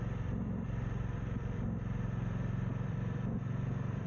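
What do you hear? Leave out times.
BMW F900XR's parallel-twin engine running as the motorcycle is ridden.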